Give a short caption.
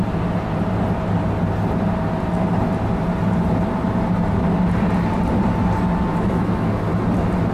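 Interior running sound of a JR West 221 series electric train with MT64 traction motors, heard from inside a motor car at speed: a steady low rumble and hum with faint motor tones slowly drifting in pitch, growing slightly louder. Air-conditioning noise and light rattles from the doors sit in the mix.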